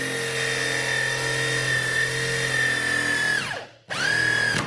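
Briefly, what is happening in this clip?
Electric drill turning a hole saw through a plastic bucket lid, running in four bursts with short breaks between them. The motor whine dips in pitch as the saw bites and winds down each time it stops.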